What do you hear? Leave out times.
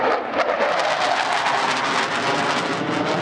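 Jet noise from a MiG-29's twin Klimov RD-33 turbofans as the fighter banks through a tight turn: a loud, steady rushing noise.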